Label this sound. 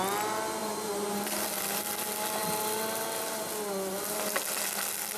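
vacuum cleaner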